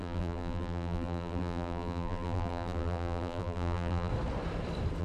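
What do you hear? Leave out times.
Wind rushing over the microphone with a low rumble from a bicycle in motion.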